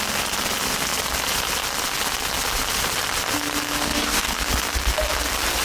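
Steady rain falling on wet stones and leaves, an even hiss dense with small drop ticks. A brief low rumble swells about four and a half seconds in.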